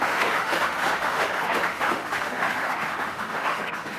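Audience applauding, many hands clapping together in a dense patter that dies away near the end.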